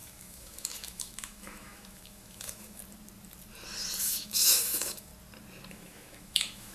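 Eating a grilled, barbecue-sauced chicken wing with skin: scattered small mouth clicks while chewing, and a louder bite into the wing about three and a half seconds in.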